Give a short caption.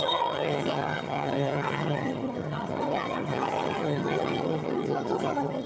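Voices of players and onlookers calling out and talking.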